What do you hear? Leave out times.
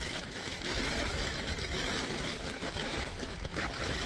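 Plastic courier mailer bag being opened by hand.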